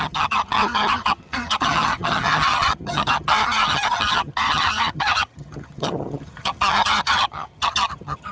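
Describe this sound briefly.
A flock of domestic geese honking loudly, many calls overlapping nearly without pause, as they crowd in begging for food.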